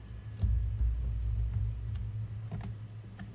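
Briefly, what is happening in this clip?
Small clicks and ticks of a long screwdriver turning screws into a plastic touchscreen housing.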